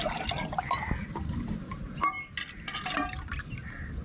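Milky liquid splashing and trickling as it is poured from a metal bowl into a clay pot. Two sharp metallic clinks come about two and three seconds in, as the metal vessels knock together.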